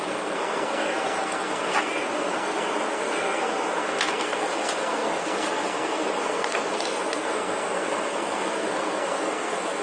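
A steady rushing noise with a few sharp clicks or taps scattered through it.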